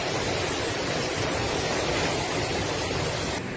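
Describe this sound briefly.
Heavy rain and strong wind during a storm, a dense steady rush of noise.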